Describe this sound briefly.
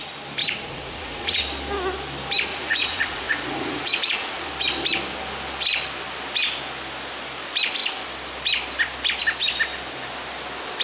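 American robins giving alarm calls at a perched owl.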